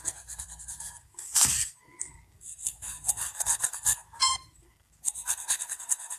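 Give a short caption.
Graphite pencil shading on paper: rapid back-and-forth strokes making a dry scratching hiss.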